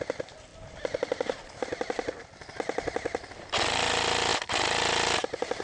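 Airsoft rifles firing short full-auto bursts, a rapid rattle of about fifteen shots a second, burst after burst. About three and a half seconds in comes a much louder, longer burst close to the microphone, broken once, as from the nearest player's own rifle.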